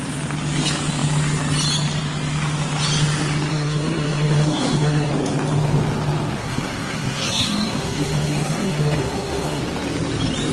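Street ambience with a motor vehicle's engine running as a steady low hum under a constant wash of noise, plus a few short high-pitched sounds.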